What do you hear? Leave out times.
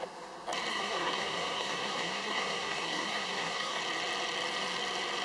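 Tamron 90mm F2.8 Di macro lens autofocus drive. A few short clicks and brief buzzes come first.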